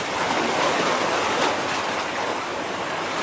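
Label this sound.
waves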